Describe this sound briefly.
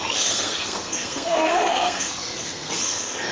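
Outdoor ambience of many small birds chirping in quick, high calls over steady background noise.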